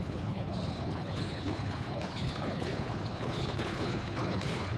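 Ball hockey in play: a few scattered sharp knocks of sticks and ball on the playing surface over a steady din of the rink, with faint players' voices.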